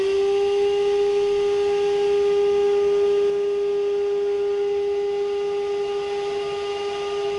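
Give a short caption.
After a couple of clicks, a small handheld electric motor tool with a hose nozzle, held into a dishwasher's drain sump, spins up to a steady whine.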